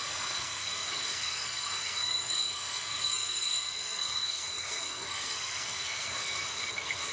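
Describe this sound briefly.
Freight train wagons rolling past with a steady rushing rail noise and high-pitched wheel squeal.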